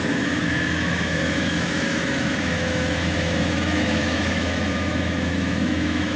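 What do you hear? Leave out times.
Komatsu PC55MR-3 midi excavator's diesel engine running steadily, with a whine from the hydraulics as the machine slews and works its boom and arm. A few sharp clunks come now and then.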